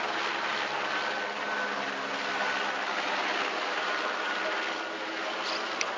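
Airbus Helicopters Esquilo helicopter flying low overhead: a steady rotor and turbine sound with a thin high whine running through it.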